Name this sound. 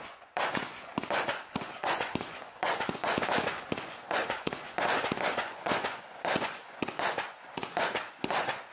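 fireworks cake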